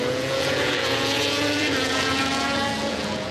Derby, UK - british motorcycle grand prix 2007 ... motogp warmup ...
british motorcycle grand prix 2007 ... motogp warm up ... one point stereo mic to minidisk ...
East Midlands, England, United Kingdom, 24 June 2007